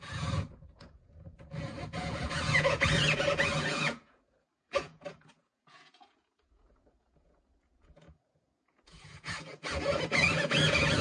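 DeWalt cordless drill-driver running under load, driving screws through a plastic L-bracket into the floor to fix down a toilet pan. A short burst at the start, then two runs of two to three seconds each, with a quiet gap and a few clicks between them.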